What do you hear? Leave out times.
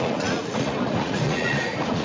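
Two passenger trains passing each other on adjacent tracks: a steady rumble of the running coaches with wheels clattering over rail joints. The passing train is the 12059 Kota–Hazrat Nizamuddin train.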